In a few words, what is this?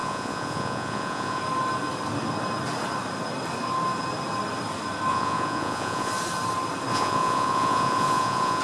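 funicular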